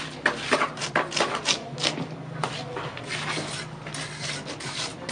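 Gloved hands rubbing and scraping wet cement render on a wall in quick repeated strokes, over a low steady hum.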